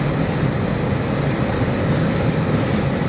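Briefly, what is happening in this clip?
Airbus A320 jet engines and rushing air heard inside the passenger cabin during the climb after takeoff: a steady drone with a faint steady whine running through it.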